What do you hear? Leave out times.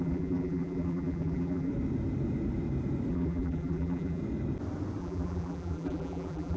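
Steady cabin noise of a jet airliner in flight: engine and airflow noise, heaviest in the low end.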